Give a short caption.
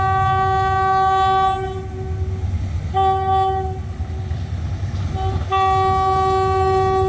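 GE UM12C diesel-electric locomotive No. 4007 running with a steady low engine rumble as it pulls a train past, sounding its air horn.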